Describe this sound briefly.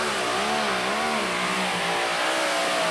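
Modified pulling tractor's engines at full power under load, dragging a weight-transfer sled.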